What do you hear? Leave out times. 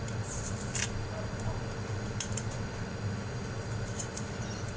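Scattered light clicks and crackles of garlic cloves being peeled by hand, the papery skins pulled off with the fingers, over a faint steady background hum.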